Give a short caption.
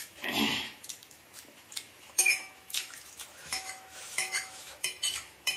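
Metal fork clinking and scraping on a glass plate while twirling noodles.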